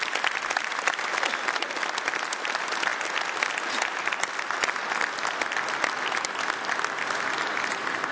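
A large audience applauding, many hands clapping together, dying away near the end.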